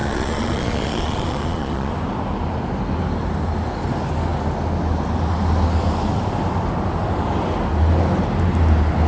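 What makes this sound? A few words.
traffic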